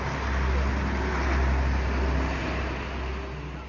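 Road traffic noise: a steady low rumble with a hiss above it, fading over the last second.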